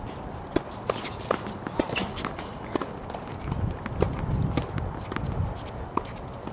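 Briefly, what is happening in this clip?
Tennis balls being struck and bounced on outdoor hard courts: scattered sharp pops and taps, some close and some more distant.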